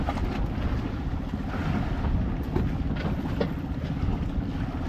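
Boat engine running steadily, with wind and water noise over it.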